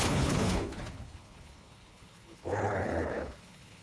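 A van's wheel skidding to a halt: a loud rushing noise fades over the first second or two, and a second, shorter burst of noise follows near three seconds in.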